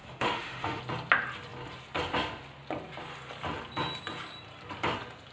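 A spatula stirring thick masala gravy in a nonstick kadai: a run of wet scrapes against the pan, roughly every half second, over a low sizzle of the gravy cooking in oil.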